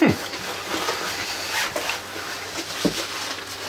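A man's short falling "mm" near the start, then quiet mouth sounds of chewing a Pepsi-soaked Oreo cookie, with a small click about three seconds in.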